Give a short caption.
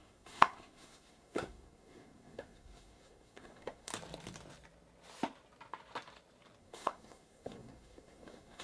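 Plastic shrink-wrap and card packaging crinkling and tearing as hands unwrap a box of trading card packs, mixed with scattered taps and clicks as packs and boxes are handled on a table. The sounds come in short, irregular bursts.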